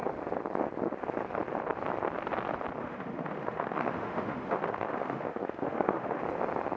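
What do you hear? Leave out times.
Wind buffeting the microphone of a bicycle-mounted camera while riding: a steady, fluttering rush.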